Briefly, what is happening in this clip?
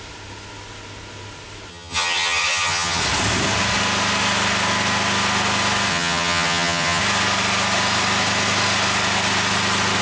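Honda EM4500S semi-silent generator with a single-cylinder GX390 petrol engine.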